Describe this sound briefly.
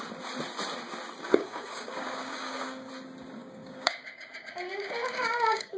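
Scattered light clicks and knocks as a plastic peanut butter jar and its screw lid are handled on a kitchen counter.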